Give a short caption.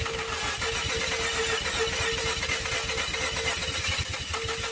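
Mazda RX-8's 13B rotary engine cranking on its starter.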